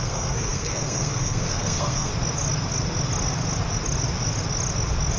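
Insects calling in a steady, high-pitched pulsing trill, with a low rumble beneath.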